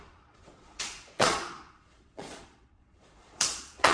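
Taekwondo uniform (dobok) snapping sharply with each punch and kick of a poomsae form: about six crisp cracks, some in quick pairs, the loudest about one and a half seconds in and at the very end.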